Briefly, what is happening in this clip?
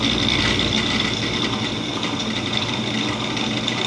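Drill press running, its bit cutting into steel tubing with a steady high whine over the motor's hum.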